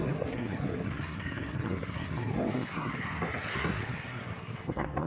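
A moving vehicle's road and engine noise mixed with wind buffeting the microphone: a loud, uneven rush with no clear pitch.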